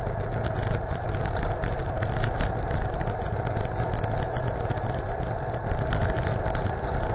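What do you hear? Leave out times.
Wind rushing over the microphone of a camera mounted on a road bike's handlebars, with tyre and road noise as the bike rolls along asphalt.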